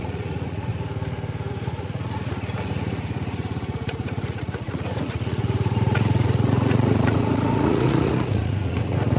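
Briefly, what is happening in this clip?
Motorcycle engine running while riding.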